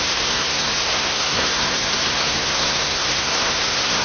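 Steady rushing of water, an even hiss with no separate splashes or calls.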